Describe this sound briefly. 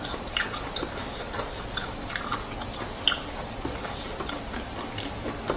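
Close-up chewing of grilled smoked pork.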